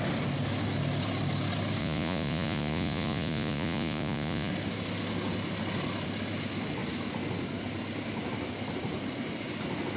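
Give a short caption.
A diesel locomotive hauling a passenger train approaches, its engine growing steadily louder.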